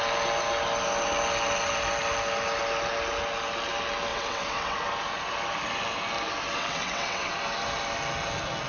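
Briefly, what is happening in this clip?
Electric motor and propeller of a wooden scale RC model boat running at speed.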